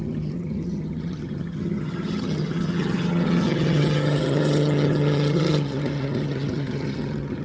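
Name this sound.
race car engine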